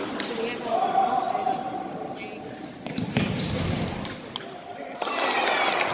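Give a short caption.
Basketball bouncing on a hardwood gym floor, with short high squeaks and the shouts and cheers of spectators and players in a large gym.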